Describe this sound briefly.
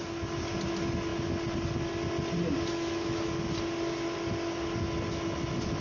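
Loud, steady machinery noise.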